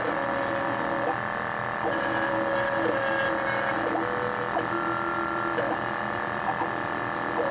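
Hyrel Engine HR 3D printer's stepper motors whining in short held tones that change pitch with each move, with quick rising sweeps between moves, as the head lays down the first layer. A steady hum runs underneath.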